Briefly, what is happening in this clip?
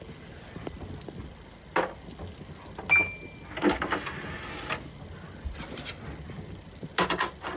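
Scattered clicks, taps and knocks of things being handled.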